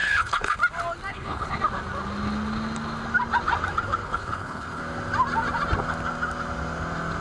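An outrigger boat's engine running with a steady drone, under loud wind and water noise as the boat crosses rough sea, with people's voices calling out at times.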